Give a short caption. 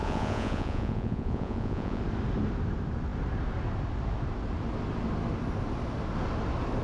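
Car driving on city streets.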